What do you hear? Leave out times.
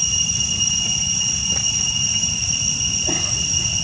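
Steady, unbroken high-pitched drone of insects calling in the undergrowth, over a low outdoor rumble.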